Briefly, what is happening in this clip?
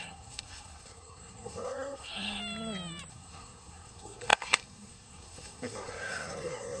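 Several domestic cats yowling and meowing as they jostle over a bowl of raw fish.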